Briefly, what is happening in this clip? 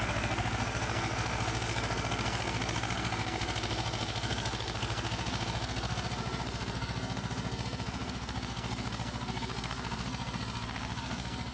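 Tractor engine running steadily as it pulls a cultivator through a flooded rice field, churning it into mud before transplanting.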